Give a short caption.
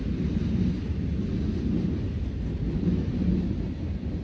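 Freight train of covered hoppers and boxcars rolling past: a steady, loud low rumble of steel wheels on the rails.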